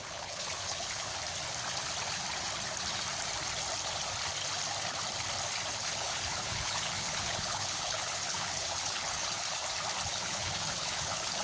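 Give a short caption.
Running water rushing steadily.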